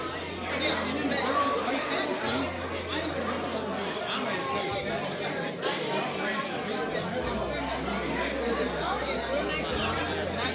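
Many people talking at once at tables in a large hall: a steady babble of overlapping conversation with no single voice standing out.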